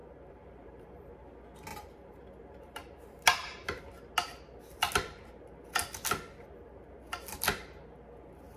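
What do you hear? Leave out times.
Chef's knife dicing carrots on a granite cutting board.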